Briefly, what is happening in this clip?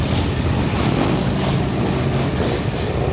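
A stream of cruiser and sport motorcycles riding past one after another with a steady low engine rumble.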